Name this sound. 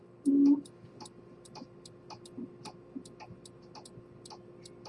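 pocket watch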